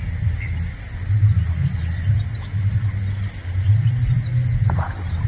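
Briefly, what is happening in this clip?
Wind buffeting the microphone in low, uneven gusts, with a steady high hiss and a scattering of faint bird chirps.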